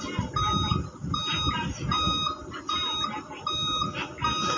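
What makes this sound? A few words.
reversing alarm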